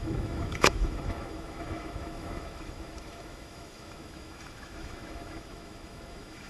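Double-bladed kayak paddle strokes dipping and splashing in lake water, with a single sharp knock about half a second in.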